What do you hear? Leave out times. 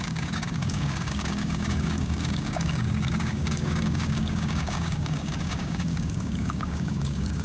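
A stream of water pouring steadily over a hand-held plastic toy airplane, splashing and trickling off it onto a plastic sheet below.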